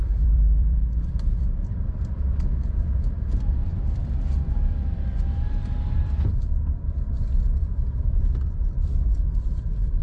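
Car heard from inside the cabin while driving slowly: a steady low rumble of engine and tyres, with scattered light clicks and rustles. A faint thin whine sounds for a couple of seconds near the middle and ends in a sharp click.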